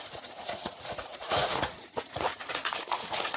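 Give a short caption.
Crackling and rustling of a tightly rolled diamond painting canvas and its paper covering being unrolled and handled, with many small irregular crinkles and ticks.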